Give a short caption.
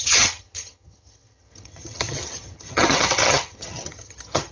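Adhesive tape being pulled off the roll in several separate ripping bursts.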